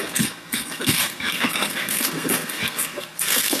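Cellophane crinkling and a floral foam brick scraping against the sides of a cardboard box as it is pushed down into place, in short irregular rustles and scrapes.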